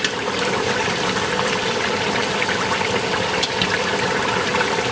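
Meat simmering uncovered in its own juices in a steel stockpot, a steady bubbling sizzle as the liquid cooks down. A few light clicks of metal tongs against the meat and pot come near the start and around the middle.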